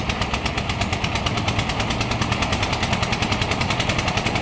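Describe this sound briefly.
Engine-driven portable rice thresher running under load as bundles of rice stalks are fed in, a loud, steady, rapid clattering of engine and threshing drum.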